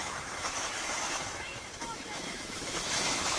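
Skis hissing over packed snow on a moving descent, with wind rushing over the microphone.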